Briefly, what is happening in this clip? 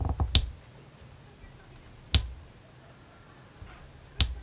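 Resin diamond drills pressed one at a time onto a sticky diamond-painting canvas with a drill pen.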